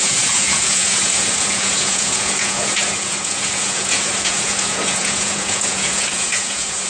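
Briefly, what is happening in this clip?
Chicken pieces sizzling steadily as they brown in fat and juices in a frying pan, with a few faint clicks of metal tongs turning them.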